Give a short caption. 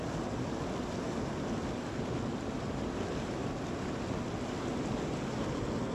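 Steady rushing of a small, fast-flowing river running over rocks close by.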